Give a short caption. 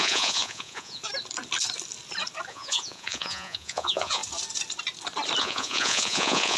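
Native chickens clucking and calling while feeding.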